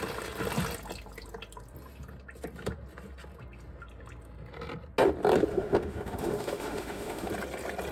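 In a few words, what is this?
pouring water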